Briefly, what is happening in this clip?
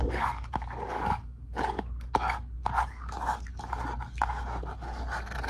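Ice being bitten and chewed close to the microphone.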